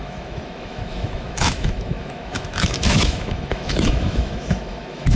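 A few irregular knocks, clicks and scrapes, the loudest about two and a half seconds in, over a faint steady hum.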